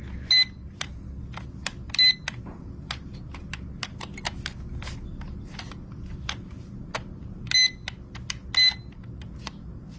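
Four short high beeps from a toy drone's remote controller as its sticks and buttons are worked, among many small plastic clicks. The drone's propellers do not start.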